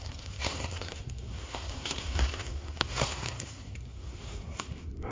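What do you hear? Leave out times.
Footsteps in boots crunching and rustling through dry fallen leaves and dead grass, in an irregular walking pace.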